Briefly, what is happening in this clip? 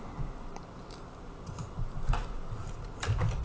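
Scattered keystrokes on a computer keyboard as a password is typed.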